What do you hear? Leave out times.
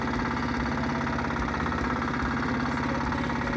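Small fishing boat's engine running steadily, with a fast, even firing rhythm.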